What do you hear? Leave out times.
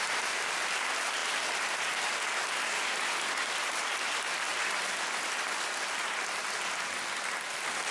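Audience applauding in a concert hall.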